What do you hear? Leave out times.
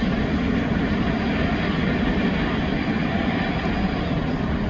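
Empty steel coal hopper wagons of a freight train rolling past on the rails, a steady rumble of wheels on track.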